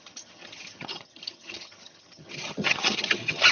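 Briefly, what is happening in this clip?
Small metal nail tools clinking and jangling against each other as they are handled and packed, in a run of scattered light clinks.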